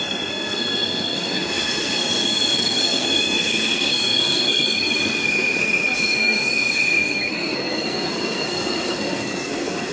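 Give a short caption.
Freight train of boxcars rolling through a curve, its wheels squealing: several high-pitched squeals that come and go over a steady rolling rumble. The squeal is wheel flanges grinding against the rail on the curve.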